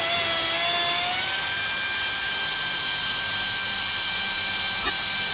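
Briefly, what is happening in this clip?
CNC corner cleaning machine for uPVC window frames.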